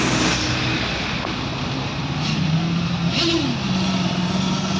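An engine running at a steady pitch over a constant outdoor hiss, briefly revving up and dropping back about three and a half seconds in.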